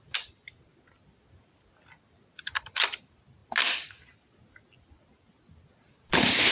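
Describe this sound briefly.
Suppressed rifle firing: a few single sharp reports spread out.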